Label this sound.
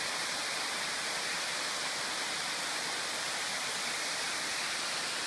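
waterfall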